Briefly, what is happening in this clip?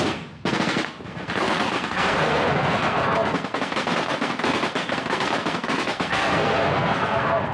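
Automatic weapons fire in long, rapid bursts.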